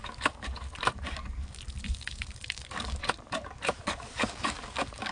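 Water gushing in spurts from the spout of a hand-operated water pump and splashing over hands being washed under it, with many irregular sharp splashes.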